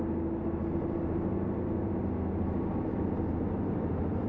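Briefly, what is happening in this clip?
Interior running sound of a JR KiHa 75 diesel railcar pulling away and accelerating.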